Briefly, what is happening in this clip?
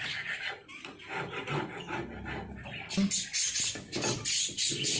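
Metal spoon and flat spatula scraping and tapping on an iron tawa while mashing and mixing pav bhaji.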